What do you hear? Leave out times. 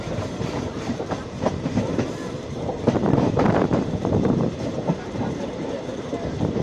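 Passenger coach rolling along the track, heard from its open doorway: a steady rumble with the wheels clattering over rail joints and points, louder in a few stretches.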